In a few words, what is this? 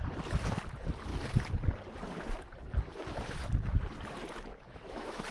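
water splashing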